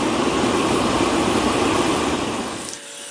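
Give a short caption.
Oil burner firing a foundry furnace.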